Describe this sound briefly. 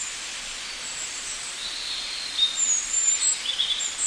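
Birds chirping and calling: many short, quick chirps and whistles that come in clusters, over a faint steady hiss.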